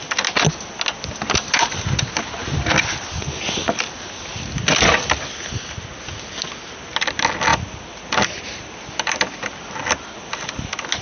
Sound effects > Objects / House appliances
Unlocking and slamming shut a front door. Recorded with my phone.